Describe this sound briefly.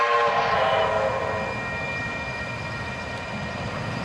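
Steam locomotive Ka 942 and its train.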